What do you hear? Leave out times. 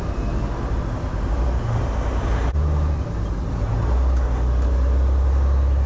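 Caterpillar C15 diesel of a Peterbilt 389 pulling away with a loaded container chassis and working up through the gears.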